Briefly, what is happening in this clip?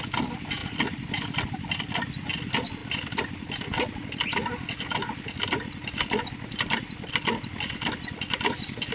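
Small single-cylinder diesel engine driving an irrigation water pump, running steadily with a rapid, regular knocking beat.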